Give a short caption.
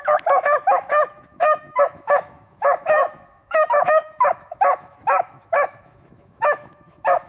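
A pack of beagles baying as they trail a rabbit's scent.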